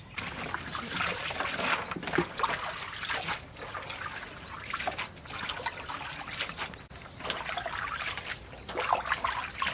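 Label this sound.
water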